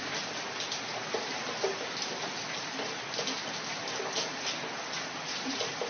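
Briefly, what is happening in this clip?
Steady rain falling on an empty city street, with a constant hiss and many separate drops ticking and splashing on hard surfaces.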